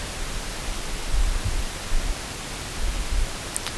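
Steady hiss of a headset microphone's noise floor, with uneven low rumbles and one faint click near the end.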